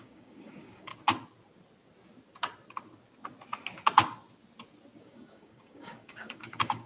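Computer keyboard being typed on: faint key clicks in a few short, uneven runs with pauses between them.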